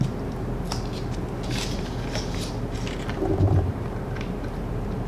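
Black iron pipe fittings handled and screwed together by hand: light metallic clicks and scraping on the threads, with a low knock a little under three and a half seconds in.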